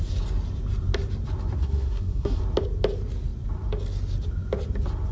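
Scattered, irregular light clicks and taps over a steady low hum.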